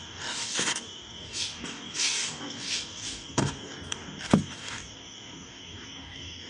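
Rustling and a few thumps from a phone carried against the body, the two loudest thumps about three and a half and four and a half seconds in, over a steady high-pitched chirring in the background.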